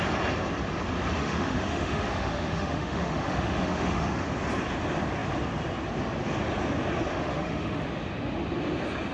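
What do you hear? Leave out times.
Boeing 787-9 Dreamliner's jet engines on landing approach.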